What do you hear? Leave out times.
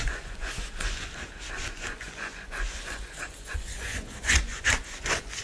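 A large kitchen knife cutting into a dragon fruit on a wooden chopping board, the cuts through the skin coming as runs of short sharp clicks, with a Samoyed panting close to the microphone.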